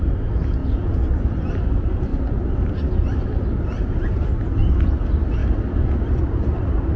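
City street ambience: a steady low traffic rumble, with small birds chirping many times in short, high notes.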